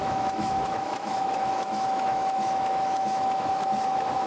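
Tymi Ustar-102 UV spot coating machine running: a steady high whine over a constant hiss, with a faint regular beat about one and a half times a second.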